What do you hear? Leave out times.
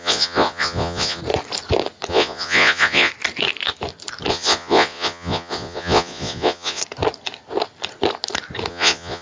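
Close-miked chewing of baked clay (Punjabi mitti) cookies: a steady, irregular run of short dry crunches.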